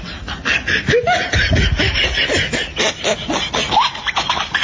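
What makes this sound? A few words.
laughter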